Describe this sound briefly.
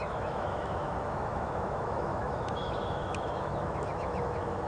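Steady low rumble of airport noise, with faint bird calls chirping over it.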